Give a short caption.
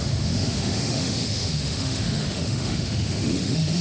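Many motorcycle engines, mostly cruisers, running together at low revs as a column of motorcycles rides slowly past, a steady, loud mix of engine sound.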